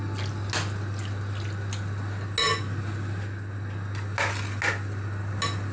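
Metal spoon clinking and scraping against a glass bowl while stirring marinated chicken pieces. About five sharp clinks, the loudest a little under two and a half seconds in and two close together about four to four and a half seconds in.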